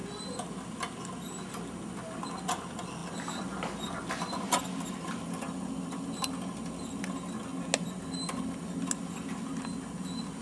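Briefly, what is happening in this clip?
Kinetico 3-Man Clock Junior kinetic clock mechanism running: light scratchy rattling and faint ticking of its moving parts over a steady low hum.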